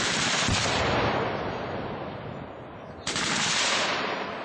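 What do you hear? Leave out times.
A .30-calibre machine gun firing long, continuous bursts.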